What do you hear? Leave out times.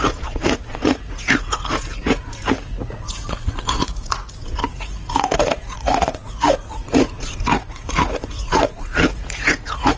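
Frosty white carbonated ice being bitten and chewed close to a microphone.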